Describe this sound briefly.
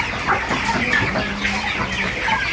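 A large flock of chickens in a poultry house, clucking and calling together in a continuous dense chatter.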